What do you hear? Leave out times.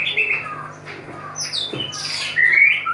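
White-rumped shama singing at mating time: a long, varied run of whistled glides, short chirps and harsh squawks.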